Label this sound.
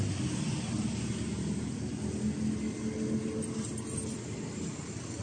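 vehicle engine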